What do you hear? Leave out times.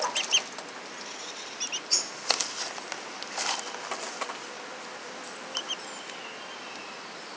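Cayuga ducklings peeping in short, high chirps scattered throughout, with water splashing now and then as a duckling paddles in a plastic tub.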